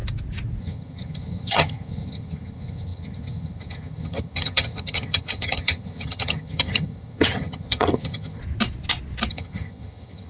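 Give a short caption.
Scattered small metallic clicks and taps of tools and parts being handled on a vintage motorcycle engine, over a faint low hum.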